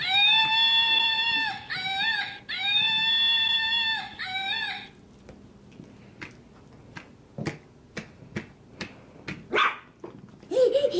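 A puppy whining in long, high, steady cries, four in a row over about five seconds, each ending in a quick drop in pitch, followed by scattered light knocks and a lower warbling cry near the end.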